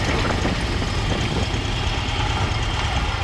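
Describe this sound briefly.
Motorcycle engine running steadily while riding, with wind and road rush on the bike-mounted microphone.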